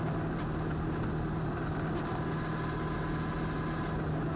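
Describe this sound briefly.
CFMoto 650MT's parallel-twin engine running at a steady cruise, picked up by a camera mounted on the bike, with a dense rush of noise under the engine note.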